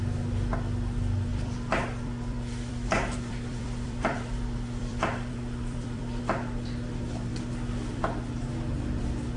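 Kitchen knife chopping a red bell pepper on a cutting board: sharp knocks of the blade on the board, roughly one a second, over a steady low hum.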